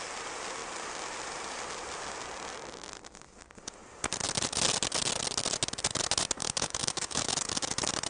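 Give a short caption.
World Class Hive Mind fountain firework.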